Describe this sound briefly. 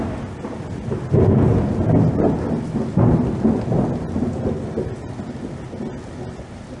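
Thunder rolling over steady rain: three claps.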